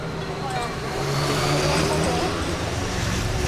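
Street traffic: a motor vehicle's engine running close by, its noise swelling about one and a half seconds in as it passes, with people talking in the background.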